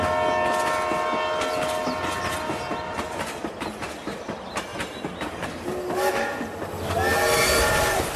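Train horn sounding over rolling train clatter: a held blast at the start and a longer, wavering blast about six seconds in. A loud burst of noise sets in near the end.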